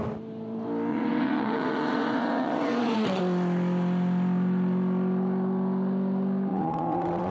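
BAC Mono's Cosworth four-cylinder engine under full throttle. Its note climbs and drops sharply twice as the sequential gearbox shifts up, then holds a steady pitch and starts to climb again near the end.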